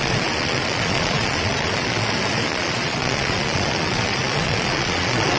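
Steady, even background hiss of room noise, with no distinct events.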